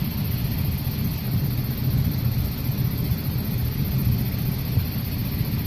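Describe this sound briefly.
Steady low rumble of an air-conditioner condenser unit running.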